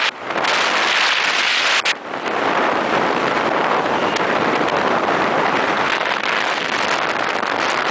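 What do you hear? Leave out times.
Wind rushing over the microphone of a camera carried on a moving motorcycle, a loud steady roar of air that dips briefly a few times.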